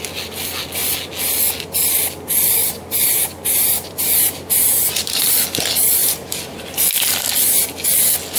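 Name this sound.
spray paint can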